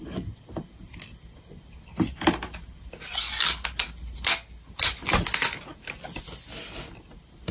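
A run of sharp mechanical clicks and clacks, spaced unevenly, as a VSR-10 bolt-action airsoft sniper rifle is handled and readied to fire after a hop-up adjustment. The loudest clacks fall in the middle.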